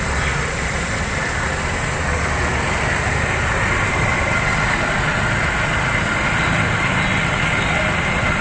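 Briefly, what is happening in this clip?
Steady outdoor background noise: an even hiss with faint high steady tones and no distinct events.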